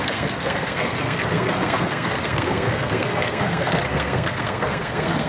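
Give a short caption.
Heavy downpour of hail and rain: a dense, steady patter of countless small impacts with a constant hiss.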